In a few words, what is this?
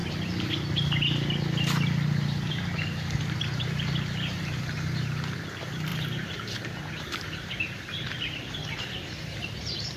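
birds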